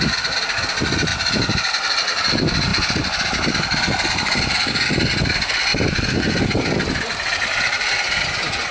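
Uneven gusts of wind rumbling on the microphone, over a steady high hiss.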